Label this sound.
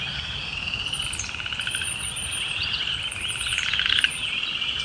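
frog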